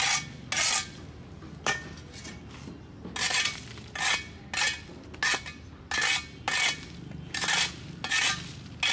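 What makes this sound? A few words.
dustpan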